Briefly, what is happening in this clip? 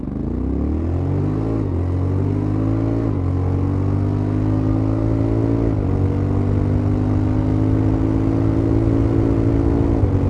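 Honda X-ADV 750's parallel-twin engine accelerating hard.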